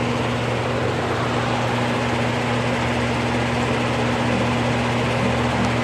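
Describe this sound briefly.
Steady machine hum and hiss, slowly growing a little louder.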